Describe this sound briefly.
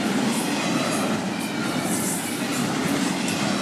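Florida East Coast Railway intermodal freight cars rolling past at speed: a loud, steady rumble and clatter of steel wheels on the rails.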